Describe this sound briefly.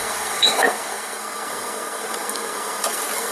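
Light hammer strikes and clinks of steel against the anvil while shaping a forged hook, coming in irregular runs.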